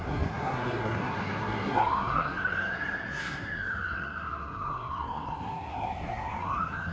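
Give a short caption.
Fire apparatus diesel engines rumbling heavily as the trucks pull past.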